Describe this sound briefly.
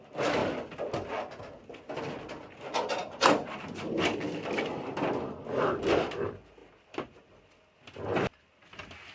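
Large thin aluminum interior wall panel being handled, flexed and dragged over a plywood subfloor: irregular rubbing and scraping, with several sharp knocks.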